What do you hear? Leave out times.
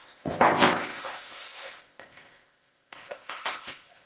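Cardboard boxes and packing material being handled.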